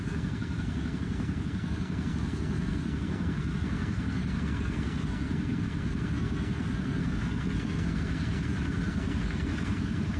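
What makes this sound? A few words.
engine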